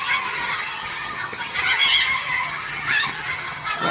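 Schoolchildren playing, many high voices chattering and calling at once and overlapping one another.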